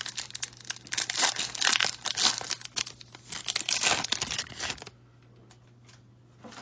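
Foil wrapper of a 2019 Panini Prizm football card pack being torn open and crinkled by hand, a rapid crackling rustle that stops about five seconds in.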